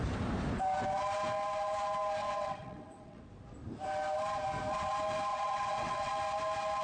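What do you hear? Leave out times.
The steam whistle of the narrow-gauge 1922 Vulcan 2-4-0 tank locomotive "Myron H." sounding a chord in four blasts, long, long, short, long: the grade-crossing signal. Rail and coach rumble is heard before and after the blasts.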